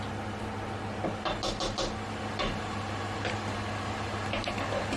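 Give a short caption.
Steady low electric hum and fan whir from a glass-top electric hob heating a pot of soup.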